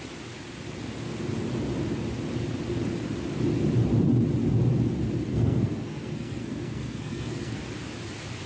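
Rolling thunder from a thunderstorm: a low rumble that swells over a few seconds, peaks about halfway through with two stronger rolls, then dies back to a steady background hiss.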